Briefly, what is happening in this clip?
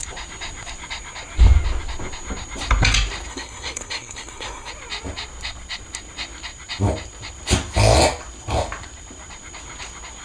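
Cavalier King Charles spaniel panting quickly and steadily while nursing her newborn puppies.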